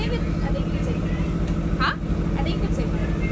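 Motorboat engine running steadily under way, an even, loud drone heard from inside the boat's cabin.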